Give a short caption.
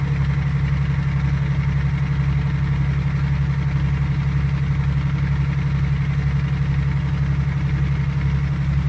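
A boat's engine running steadily, heard on board as a constant, unchanging low drone.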